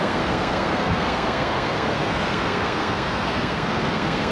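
Heavy rain pouring down steadily, a dense, even hiss of rain on the ground and foliage.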